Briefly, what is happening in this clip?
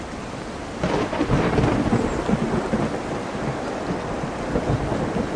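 Steady rain with a storm-wave noise bed.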